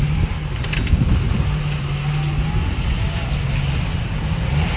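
Lifted Jeep Cherokee XJ's engine running as it drives through snowy mud, its low note steady apart from brief dips. Wind buffets the microphone throughout.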